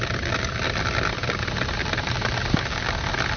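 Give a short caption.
Steady rain falling on a wet sidewalk and street, with many small drop ticks and a steady low rumble underneath.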